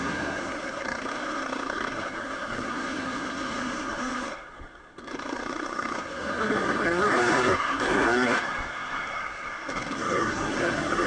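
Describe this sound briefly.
A 1988 Honda TRX250R's new two-stroke single-cylinder engine revving hard under riding. The pitch climbs repeatedly as the quad pulls through the gears, and the engine falls off briefly each time the throttle is closed.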